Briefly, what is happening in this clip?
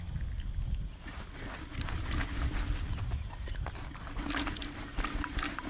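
Mustard oil poured into a clay pot of pickle.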